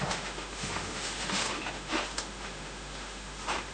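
Close-up chewing of a mouthful of hot dog and rice, irregular and soft, with a few small clicks.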